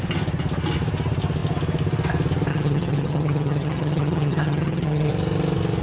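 A small engine idling steadily, a low pulsing hum that firms up about two-thirds of the way through, with a few light clicks over it.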